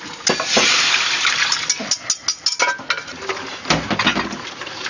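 Liquid poured into a saucepan, with a rushing splash for about a second and a half. Then comes a quick run of clinks as a metal wire whisk strikes and scrapes the pot, with scattered clinks after.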